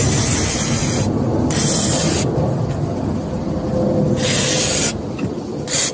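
WD-40 aerosol can spraying lubricant onto a metal hinge and its support leg in separate hissing bursts: three of about a second each, then two very short puffs near the end.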